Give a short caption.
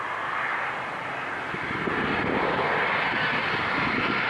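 Jet2 Boeing 737 airliner on final approach, passing low overhead with its landing gear down.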